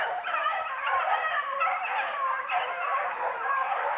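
A pack of beagles baying, with many overlapping voices in a continuous chorus, as hounds do when running a rabbit's track.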